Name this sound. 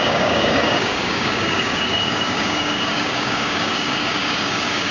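jet engine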